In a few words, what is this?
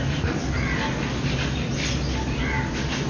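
birds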